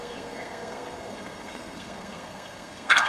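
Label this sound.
wild turkey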